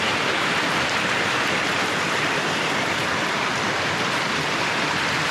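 Waterfall and creek water rushing steadily over rocks, very loud, an even rush of water noise with no breaks.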